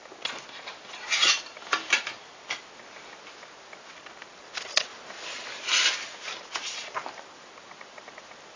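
Paper being folded by hand: a few short rustles and crinkles of the sheet, mixed with light clicks and taps as a metal ruler and a plastic set square are moved about on a cutting mat. The sounds come in scattered bursts, clearest about one and a half seconds in and again in the second half.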